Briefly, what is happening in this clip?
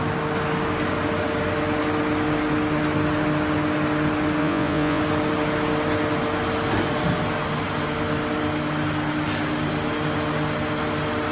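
Komori Lithrone LS 40 eight-colour sheetfed offset press running at production, a steady mechanical din with a constant hum of several pitches over it.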